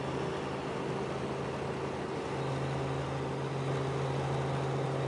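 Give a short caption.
Helicopter rotor and engine heard from inside the cabin on descent.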